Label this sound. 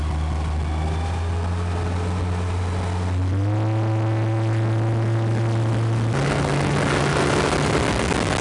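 outboard motor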